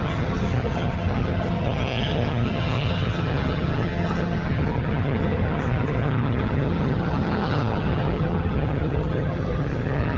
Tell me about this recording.
moto three qualifying two ... wellington straight ... dpa 4060s to MixPre3 ...